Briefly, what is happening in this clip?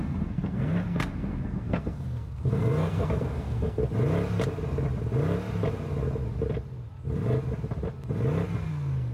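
2022 BMW M850i's 4.4-litre V8 being blipped over and over through the exhaust.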